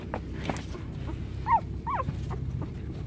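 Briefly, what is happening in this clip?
Young puppies whimpering: a few short, high-pitched cries that fall in pitch.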